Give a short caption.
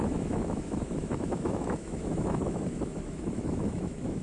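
Wind buffeting the microphone of a camera on a moving vehicle, a loud, gusty rumble over the vehicle's steady running noise on a wet road.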